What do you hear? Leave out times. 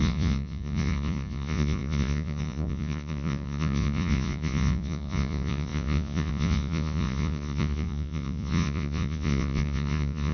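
Continuous low rumble of ride and wind noise picked up by a camera mounted on a small vehicle rolling along a paved path, with frequent small knocks from bumps.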